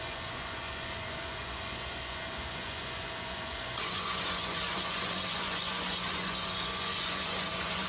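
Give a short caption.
Pressure washer running steadily.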